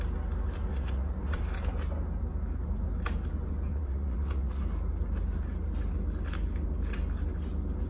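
Steady low hum with a thin high whine, and a few faint scattered clicks.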